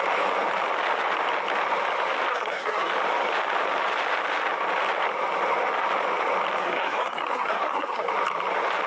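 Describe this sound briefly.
Road bicycle riding on asphalt, heard up close: a steady rush of tyre and wind noise, with frequent small clicks and rattles.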